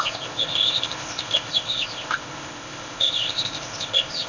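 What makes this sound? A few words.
bird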